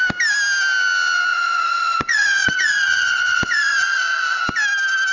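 Classic scream-whistle firework battery firing shot after shot. About six sharp bangs, each followed by a loud screaming whistle that starts a little higher and settles to a steady pitch, the whistles overlapping.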